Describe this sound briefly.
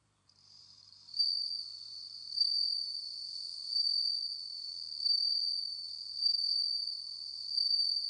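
Male suzumushi (Japanese bell cricket, Meloimorpha japonica) singing with raised wings.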